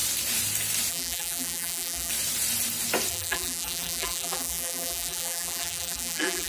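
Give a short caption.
Chicken pieces sizzling in spice paste in a nonstick frying pan, browned without added water. A wooden spatula knocks against the pan now and then.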